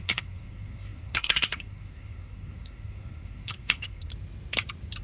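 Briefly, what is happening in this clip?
Scattered clicks of a computer keyboard and mouse.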